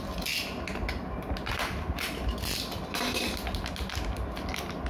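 Small plastic Beyblade parts and their plastic packaging being handled: irregular sharp plastic clicks mixed with short rustles.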